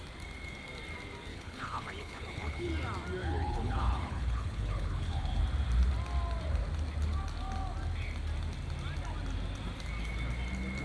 kottbusser damm, schönleinstr. - berlin marathon, nachhut
28.09.2008 11:00
berlin marathon, die letzten läufer, strasse gesperrt, ungewöhnliche abwesenheit von autogeräuschen
berlin marathon, rearguard, almost no car sounds, very unusual for this place